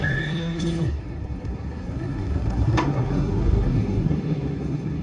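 A steady hum with several even tones, typical of an engine, stops about a second in. About three seconds in comes a single sharp clank, then the rough rumble of a heavy spare truck tyre being rolled over asphalt.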